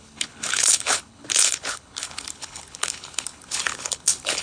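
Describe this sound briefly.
Glossy blue clear slime with small jelly cubes being poked, squeezed and kneaded by hand, making clicky squelching sounds.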